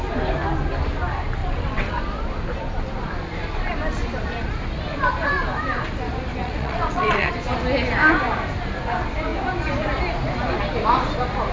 湯圍溝溫泉公園, Jiaosi Township - Hot Springs Park
walking in the Hot Springs Park
Zoom H6 XY mic+ Rode NT4
Yilan County, Taiwan, 17 July 2014